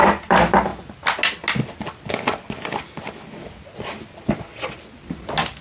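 Intermittent rustling and a few light knocks from handling the boots and their packaging. The loudest comes right at the start, then short scattered rustles and clicks with quiet gaps between.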